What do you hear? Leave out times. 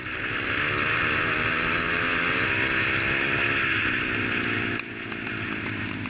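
Single-cylinder four-stroke pit bike engine heard on board while riding, revving up and down through the gears.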